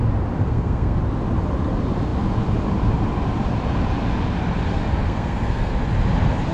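Steady city street traffic noise: a continuous din of vehicles with no single event standing out.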